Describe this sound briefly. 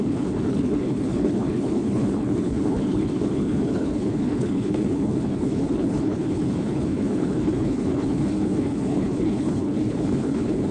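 Steady cabin roar of a Boeing 757-200 climbing out after takeoff: its twin jet engines and the rushing air are heard through the fuselage as a low, even rumble.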